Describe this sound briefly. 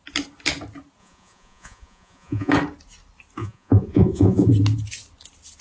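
Product packaging being handled and opened.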